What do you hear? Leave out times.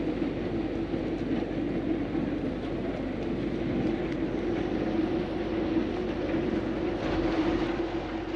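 Vaporetto water bus under way: a steady engine drone with water rushing and splashing along the hull and wind on the microphone.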